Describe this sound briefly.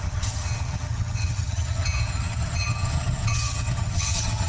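Norfolk Southern diesel freight locomotives passing close by, with a steady low engine rumble and wheel noise on the rails.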